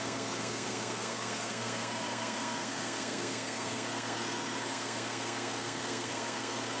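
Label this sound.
generator engine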